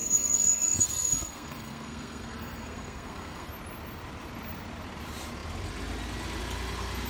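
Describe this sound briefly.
Diesel city buses running and pulling away in street traffic, the low engine rumble steady and swelling as they accelerate.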